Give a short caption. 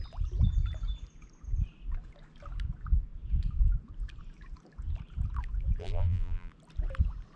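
Small lake waves lapping and splashing against shoreline rocks in an irregular rhythm.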